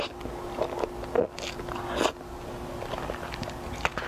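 Close-miked mouth sounds of eating soft cream-filled sponge cake: wet chewing and lip smacks with frequent small clicks, a few louder smacks among them.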